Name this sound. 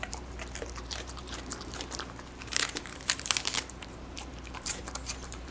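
dog chewing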